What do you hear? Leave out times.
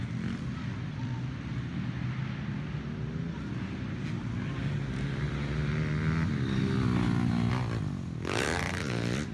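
Dirt bike engines running on the track.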